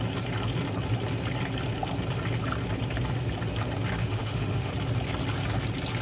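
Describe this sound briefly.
Chicken deep-frying in a pot of hot oil.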